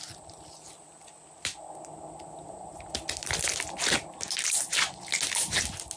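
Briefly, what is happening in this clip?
Glossy slime being stretched, squeezed and kneaded by hand, giving clusters of sticky crackles and sharp popping clicks with short lulls between them.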